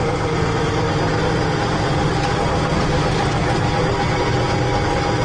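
A tractor-style amusement ride car moving steadily along its track: a continuous mechanical hum over a low rumble.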